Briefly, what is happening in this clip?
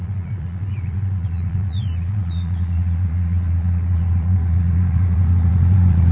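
Golf cart driving, its motor running in a steady low hum that grows louder.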